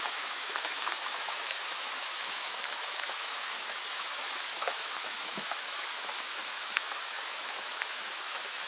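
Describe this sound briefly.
Rain falling on the water: a steady even hiss scattered with sharp ticks of single drops.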